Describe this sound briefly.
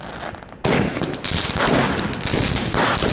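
Pinto 'Lord of Fire' 25-shot firework battery firing, its tubes launching shots one after another with crackling.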